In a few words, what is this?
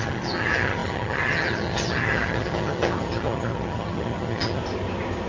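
bird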